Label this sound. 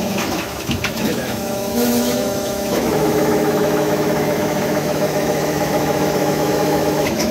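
injection molding machine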